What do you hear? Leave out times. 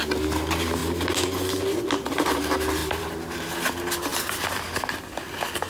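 Paper being folded and creased by hand: crinkling and rustling with many short, sharp crackles as the folds are pressed flat.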